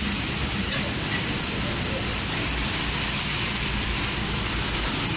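Steady outdoor background noise: a constant hiss over a low rumble, with one faint click about a second in.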